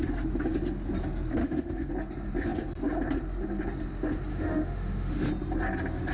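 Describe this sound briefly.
Massey Ferguson MF50E backhoe's diesel engine running under working load, the revs rising and falling as the hydraulics work the boom and bucket.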